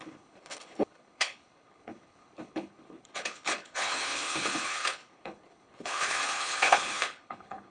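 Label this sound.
electric screwdriver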